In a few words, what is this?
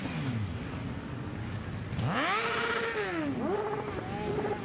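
motorcycle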